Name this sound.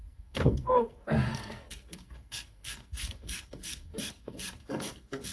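ratchet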